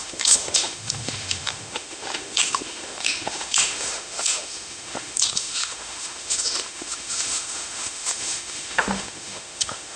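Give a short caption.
Two people chewing and biting into a spicy noodle salad with shrimp, with irregular sharp mouth clicks and crunches.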